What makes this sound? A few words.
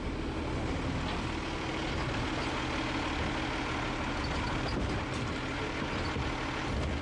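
garbage truck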